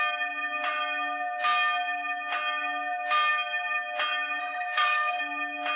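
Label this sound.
church bell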